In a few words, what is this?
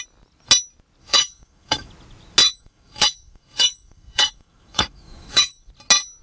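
hammer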